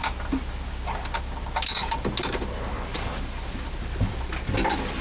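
Small metal clicks and taps, irregularly spaced, as a wrench is fitted onto and worked against the nuts holding the cover plate of a marine generator's impeller pump, with one louder knock about four and a half seconds in.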